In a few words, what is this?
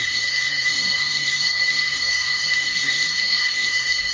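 lathe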